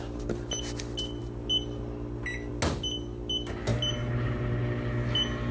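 Handheld Meterk MK54 EMF meter beeping in short high pips. About two and a half seconds in, a single lower beep and a click come, and about a second later the microwave oven starts up with a steady electrical hum. The meter's pips then come faster as the field it reads climbs toward its alarm limit.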